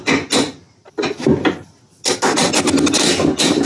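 Hammer tapping on a pair of vise grips to drive a greased lower bushing onto a steering shaft. A few separate taps, a short pause, then quick light taps about five a second from about two seconds in.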